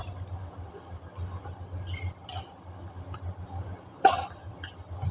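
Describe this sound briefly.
Badminton rackets hitting a shuttlecock in a rally, about five sharp strokes.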